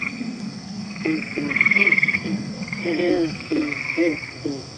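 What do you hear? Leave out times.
Farm ambience recording of frogs calling at night.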